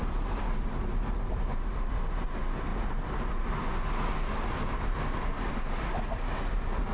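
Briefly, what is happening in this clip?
Steady road and tyre noise with engine hum inside the cabin of a Subaru Impreza cruising at highway speed.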